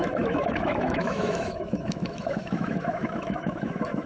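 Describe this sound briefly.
Scuba regulator breathing underwater.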